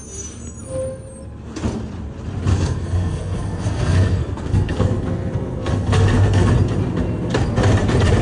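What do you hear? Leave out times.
Automated side-loader garbage truck at work: its diesel engine runs and rises in pitch as the hydraulic arm lifts wheeled carts, tips them over the hopper and sets them down. Repeated sharp knocks and clatter come from the carts and arm.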